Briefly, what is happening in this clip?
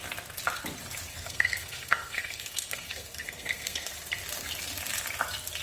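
Meat-filled dough patties (belyashi) frying in hot oil in a frying pan: a steady sizzle with scattered crackling pops, along with the scrape and clink of a utensil as the patties are turned over.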